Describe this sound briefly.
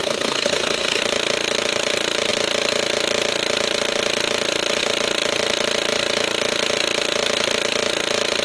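Tippmann Phenom paintball marker with an X-Board firing full auto: a few short bursts.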